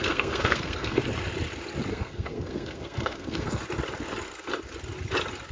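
Motorcycle engine running at low speed as the bike rides over a rough, bumpy track, picked up on a handheld phone's microphone.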